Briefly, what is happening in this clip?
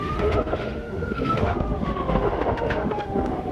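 Police car siren wailing.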